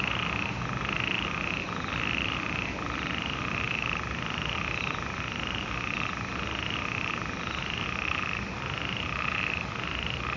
TaoMi, 埔里鎮 Nantou County - Frogs chirping
Frogs chirping
Zoom H2n MS+XY
Nantou County, Puli Township, 桃米巷52-12號, 26 March 2016